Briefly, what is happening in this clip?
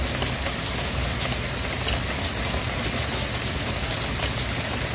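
Steady rain falling on a hard surface.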